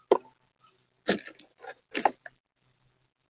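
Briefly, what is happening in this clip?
Eastern gray squirrel gnawing acorns and rummaging through a tub of them: faint, scattered crunching and clicking of shells and nuts.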